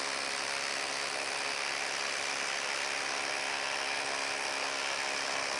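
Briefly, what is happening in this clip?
Ryobi P238 brushless impact driver hammering steadily as it drives a long lag screw into a wooden log under sustained heavy load, without letting off.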